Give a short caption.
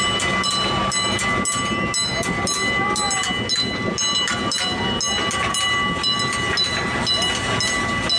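Gasoline-powered miniature park train running steadily, carrying riders. The engine drone and a steady whine go with a rapid run of clicks from the wheels on the track.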